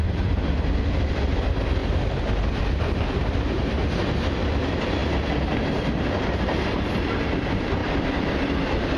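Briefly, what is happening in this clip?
Freight cars of a long mixed train rolling past: a steady, deep rumble of steel wheels on the rails with scattered clicks as the wheels cross the rail joints.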